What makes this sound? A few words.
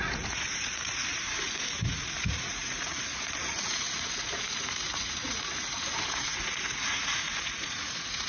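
frying food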